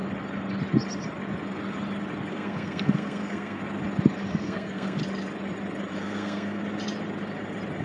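A vehicle engine idling with a steady low hum, with a few soft knocks here and there.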